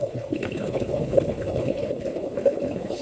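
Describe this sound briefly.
Scuba diving underwater.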